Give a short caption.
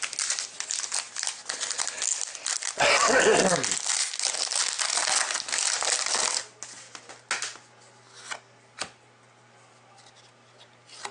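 Foil trading-card pack being torn open and its wrapper crinkled.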